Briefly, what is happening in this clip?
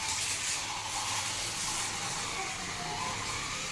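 Battery-powered Thomas toy train running along a plastic track: its small electric motor makes a steady whirr.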